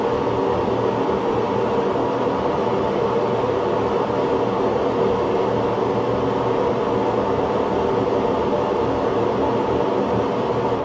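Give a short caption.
Ventilation fan running steadily.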